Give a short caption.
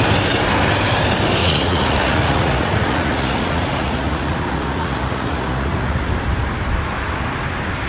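Comeng B2-class articulated electric tram running on street track, its wheels and motors humming over steady road traffic.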